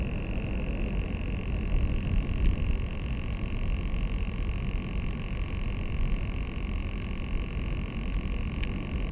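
Wind rumbling on the microphone of a camera fixed to a model sailplane resting in grass, with a steady high electrical buzz over it. The wind rises near the end.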